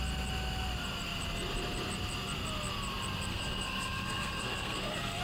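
Electric motor and propeller of an E-flite Carbon-Z Cub SS 2.1m RC plane on a slow pass at part throttle: a faint, steady whine that sags gently in pitch, then rises near the end.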